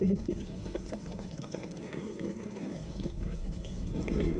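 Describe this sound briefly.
Portable gas cassette stove's burner hissing steadily under a pot.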